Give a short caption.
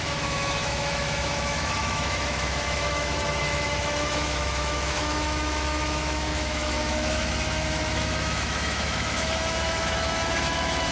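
Yağmur YET 510 patpat (single-axle tractor) engine running steadily, heard from inside its cab, its pitch drifting slowly up and down. It is holding back a load of over a ton of stones on a steep downhill, with little use of the brakes.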